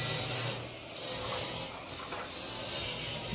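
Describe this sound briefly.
Angle grinder cutting and grinding a steel truck-bed plate, a loud high grinding that drops out and starts again several times.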